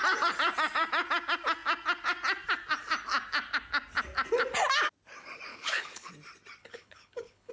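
A person laughing hard in a long, rapid run of high-pitched pulses. The laughter cuts off abruptly about four and a half seconds in, leaving only faint scattered sounds.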